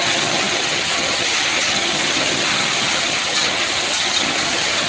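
Steady, loud rushing hiss with no beat or pauses, like running machinery or flowing material.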